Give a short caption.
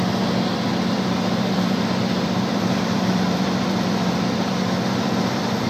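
Cirrus SR22's six-cylinder piston engine and propeller droning steadily as heard inside the cabin.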